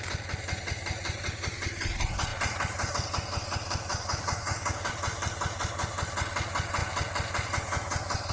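Power tiller's single-cylinder diesel engine idling with a steady, even beat, and one louder thump about one and a half seconds in.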